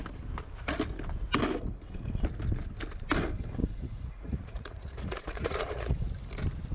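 Clear plastic tackle box being opened and rummaged, with irregular clicks and clatters of the lid and lures knocking against the plastic. A steady low wind rumble on the microphone runs underneath.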